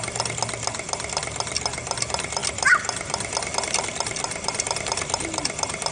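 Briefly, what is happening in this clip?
Homemade wood-fired hot-air Stirling engine running a generator under the load of a lamp, its mechanism making an even, rapid clicking.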